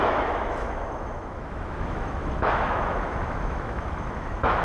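Airsoft gunfire: three sharp shots about two seconds apart, each trailing off over about a second.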